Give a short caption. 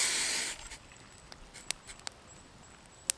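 Water from a camping pot poured into a metal camp mug.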